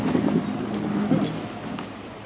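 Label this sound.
vehicle engine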